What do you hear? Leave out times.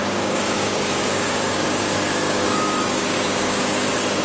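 Wood-Mizer LT70 bandsaw mill running at a steady pitch as its band blade cuts a board from a quartered log.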